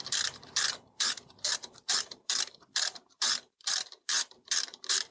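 Ratchet wrench with a hex bit clicking in steady strokes, about two to three clicks a second, as it unscrews a loosened hex-socket CV joint bolt from the drive shaft flange of a 1971 VW T2. The bolt is nearly out.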